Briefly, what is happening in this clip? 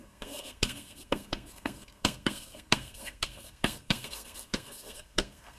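Chalk writing on a blackboard.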